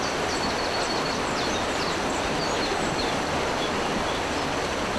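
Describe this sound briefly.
Steady rush of the Huveaune river's flowing water.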